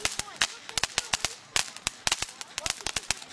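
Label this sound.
fountain firework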